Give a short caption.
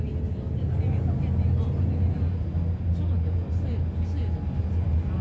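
Steady low drone of a city bus's engine and running gear heard from inside the passenger cabin while the bus is under way.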